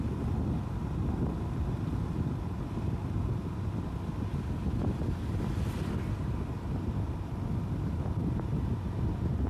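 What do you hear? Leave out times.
City street traffic heard from a moving vehicle: a steady low road and wind rumble.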